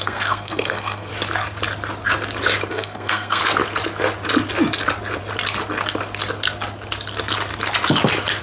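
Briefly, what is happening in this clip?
People biting into and chewing crispy fried chicken wings with a thin starch-batter crust: a dense, irregular run of crunches and wet mouth sounds, with occasional clicks of chopsticks.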